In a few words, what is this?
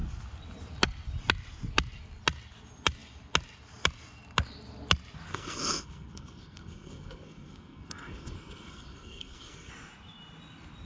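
cordless drill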